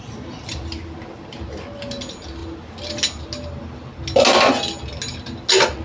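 Kitchen scissors snipping through soft dough, cutting it into small pieces: a few faint snips, then two louder sharp sounds about four and five seconds in.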